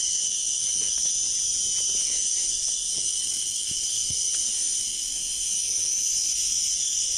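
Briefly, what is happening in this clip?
Steady, high-pitched chorus of insects shrilling.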